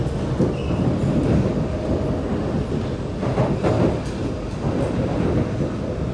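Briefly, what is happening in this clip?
Kawasaki C751B metro train running between stations, heard from inside the car: steady wheel-on-rail rumble and running noise.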